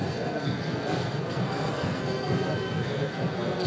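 HO-scale model steam tram engine running along the track, with a thin, steady high whine from about a second in to near three seconds, over a low background of people talking.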